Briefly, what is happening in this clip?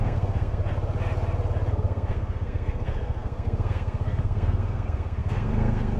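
Motorcycle engine running at low speed on a muddy, rutted dirt road.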